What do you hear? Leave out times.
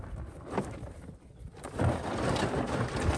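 Wind buffeting the microphone, with knocks and scrapes of the removed stock plastic fender flares being handled into a cardboard box.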